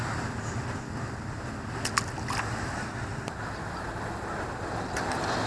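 Steady low outdoor rumble and hiss with a faint hum, and a few faint clicks about one and a half to two and a half seconds in and again near the end.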